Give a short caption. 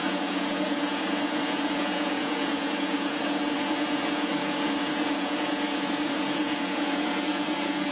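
PP-R pipe extrusion line running in production: a steady machine hum with a strong low tone and several fainter higher tones over an even hiss, unchanging throughout.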